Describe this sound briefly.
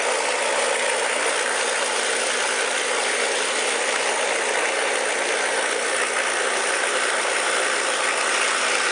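Steel Eagle rotary surface cleaner running on a concrete floor: a steady, loud hiss of high-pressure water jets spinning under the hood.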